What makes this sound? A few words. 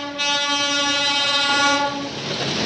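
train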